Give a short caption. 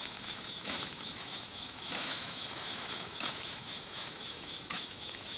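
A steady insect chorus.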